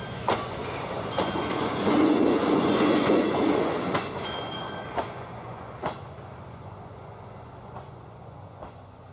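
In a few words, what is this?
crossing bell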